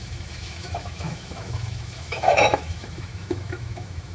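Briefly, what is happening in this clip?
Metal tongs clinking and scraping against a stainless steel bowl while pieces of marinated goose are lifted out for the charcoal grill. A few scattered sharp clinks.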